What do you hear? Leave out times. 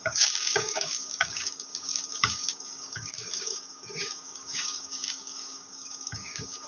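Sliced garlic and green chillies sizzling in hot oil in a nonstick pan, stirred with a wooden spatula that scrapes and knocks against the pan at irregular moments.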